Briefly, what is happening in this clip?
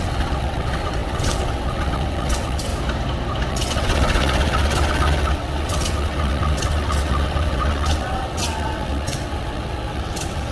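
CC 203 diesel-electric locomotive's V12 diesel engine running at idle.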